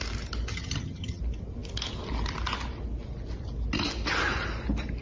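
Cats crunching dry kibble: irregular crisp crunches, with two louder ones about four seconds in.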